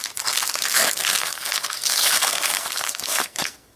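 A 2017-18 Donruss basketball card pack's plastic wrapper crinkling and crumpling in the hands as the pack is opened and the cards pulled out; the crinkling stops abruptly about three and a half seconds in.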